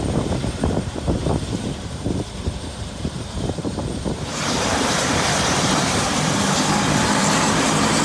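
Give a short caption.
Convair 580 turboprop airliner running up its engines on the ground: a low rumble with a thin steady high whine.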